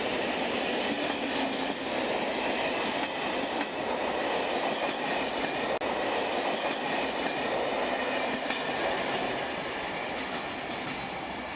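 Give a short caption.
A train running along the track.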